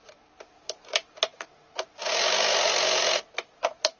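LEGO Technic parts clicking and snapping together by hand, a dozen or so sharp separate clicks. About two seconds in, a small LEGO electric motor and its gears run steadily for about a second, then stop.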